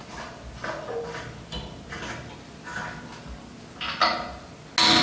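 Light metallic clicks and taps of stainless-steel fittings being handled at the bottom of a conical fermenter, then a sharp, loud clack about five seconds in.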